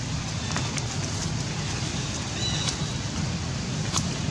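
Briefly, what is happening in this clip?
Steady outdoor background noise: a low rumble under an even hiss, with a few short high-pitched tones and a few faint clicks.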